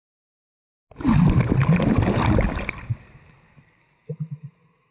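Seawater surging over a camera held at the surface: a sudden rush of splashing and gurgling about a second in that dies away over the next two seconds, then a short pulsing gurgle near the end.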